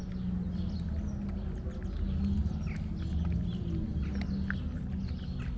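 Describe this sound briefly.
A cat eating wet food close up, chewing and lapping with many small, quick wet clicks, over a steady low rumble.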